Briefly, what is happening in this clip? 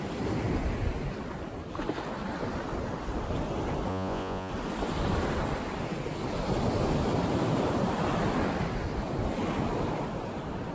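Small waves breaking and washing up a sandy beach.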